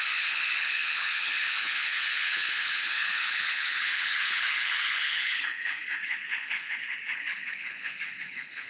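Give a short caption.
Model steam locomotive sound decoder playing a steady steam hiss through the Dapol 61XX Large Prairie's small speaker as it moves off.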